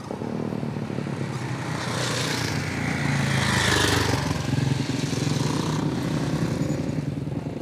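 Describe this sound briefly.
Road traffic passing close by, including a motorcycle.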